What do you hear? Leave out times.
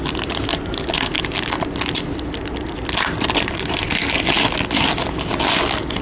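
Plastic wrapping and card packs being crinkled and torn open by hand as a sealed box of trading cards is opened.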